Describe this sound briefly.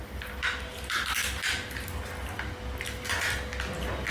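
Plastic wrapper and shell of a Kinder Joy egg crinkling and crackling as it is torn and pulled open by hand, in a run of sharp, irregular rustles.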